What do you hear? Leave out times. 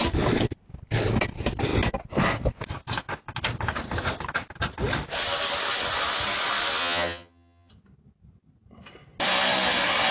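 Metal clinks and handling knocks from parts and fittings.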